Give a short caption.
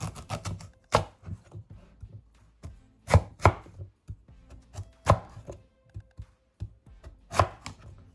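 Steel cleaver chopping through a raw taro root and knocking on a wooden cutting board: sharp single chops at uneven intervals.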